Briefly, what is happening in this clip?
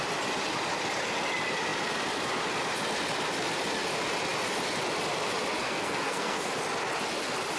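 Passenger coaches of an express train rolling past at close range: a steady, loud rush of wheel and rail noise, with the wheels clattering over the rail joints.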